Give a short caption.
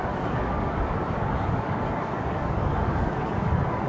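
Steady outdoor background noise with a low rumble and no distinct events.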